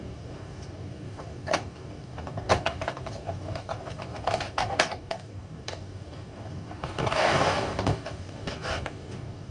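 Screwdriver and small screws clicking and tapping against the plastic back cover of an LCD monitor as it is screwed back together, in scattered clusters over a steady low hum. About three quarters of the way through comes a longer, louder scrape as the monitor is slid and turned on the desk.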